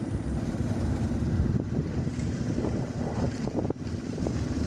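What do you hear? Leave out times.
Wind buffeting the phone's microphone as a loud, steady low rumble, with a faint steady hum beneath it.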